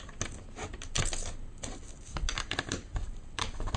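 Small plastic LEGO bricks (1x2s) being pressed down onto the studs of a plate, making a run of irregular little clicks and snaps as each one seats.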